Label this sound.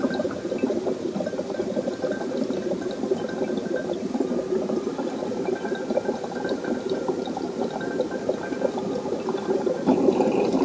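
bong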